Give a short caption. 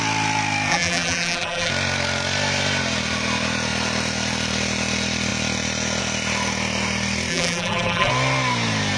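Small 63 cc four-stroke, air-cooled mini power tiller engine running steadily under load while its tines churn grassy soil.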